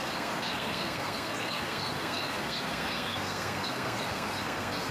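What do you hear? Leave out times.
Dawn birdsong: many small birds chirping and singing at once, in many short, high notes, over a steady background hiss.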